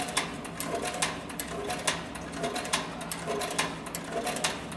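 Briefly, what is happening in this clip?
Cowboy CB4500 heavy-duty harness stitcher (triple-feed, barrel shuttle hook) sewing slowly through four layers of 12–14 oz saddle skirting leather.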